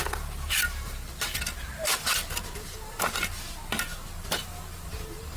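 Hand hoe chopping into clumpy garden soil: a quiet series of short, sharp strikes and scrapes, roughly one or two a second, some coming in quick pairs.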